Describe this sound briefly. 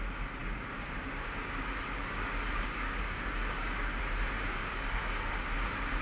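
Motorcycle riding along a road: a steady rush of wind over the microphone with the engine running underneath.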